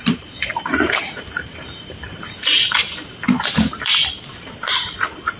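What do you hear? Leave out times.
Close-miked eating sounds.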